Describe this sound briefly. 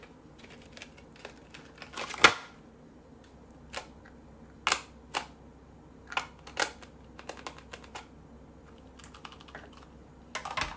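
Hard clear polystyrene accessory stand and plastic packaging handled on a tabletop.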